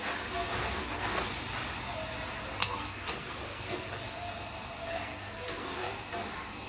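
Chegodilu rings frying in hot oil in a kadai, a steady sizzle, with four sharp clicks of the wire spider strainer knocking against the pan as the rings are stirred and scooped.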